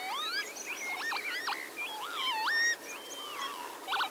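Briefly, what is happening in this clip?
Northern lapwings calling again and again, with many slurred, swooping calls that rise steeply and overlap through the whole stretch.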